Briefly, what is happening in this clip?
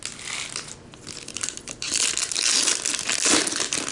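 Plastic shrink wrap and foil trading-card packs crinkling and tearing in irregular bursts as boxes are unwrapped and packs ripped open.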